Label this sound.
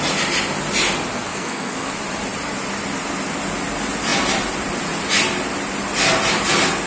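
gas burner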